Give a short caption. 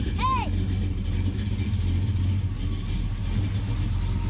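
The 1964 Chevelle's 355 small-block Chevy V8, breathing through Hedman headers, running with a deep steady exhaust rumble.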